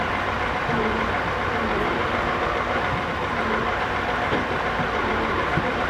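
Scania R650's 16-litre V8 diesel engine idling steadily.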